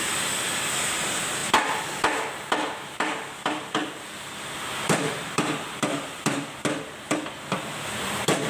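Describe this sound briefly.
Hammer blows on the steel of a flail mower rotor assembly, tapping parts into place during reassembly.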